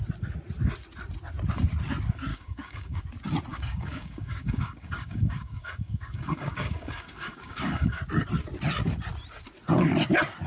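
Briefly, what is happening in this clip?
German Pinschers play-fighting: rough low growling and scuffling as they wrestle.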